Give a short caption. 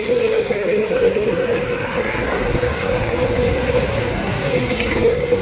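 Go-kart running at speed, heard from on the kart: a steady whine that dips and rises a little through the corners, over road and chassis noise.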